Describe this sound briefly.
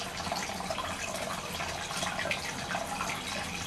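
Water running steadily and splashing into water, with many small drips and splashes.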